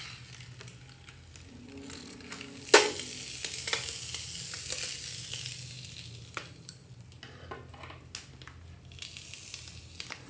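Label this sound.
foam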